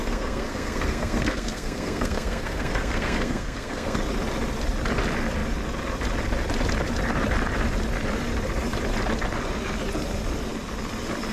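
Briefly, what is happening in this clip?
Trek Fuel EX 8 mountain bike rolling along a dirt trail: steady tyre noise and rattling of the bike under a low rumble of wind buffeting the GoPro's microphone, with a few small clicks and knocks.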